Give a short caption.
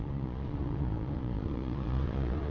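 Motor scooter engine running steadily under way, with a continuous rush of wind and tyre noise on a rain-wet road.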